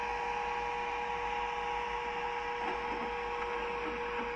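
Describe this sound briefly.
Accurascale Class 92 model electric locomotive running along the track, a steady electric hum over a mechanical whirring, with a few brief high squeaks now and then.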